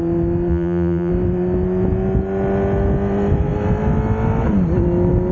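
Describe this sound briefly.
Honda CBR1000RR sportbike's inline-four engine under way on a winding road, its note rising and falling with the throttle and jumping abruptly a couple of times, over steady wind rush. It grows slowly louder.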